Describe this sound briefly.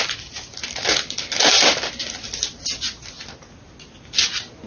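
Packaging and card handled by hand: irregular crinkling and rustling.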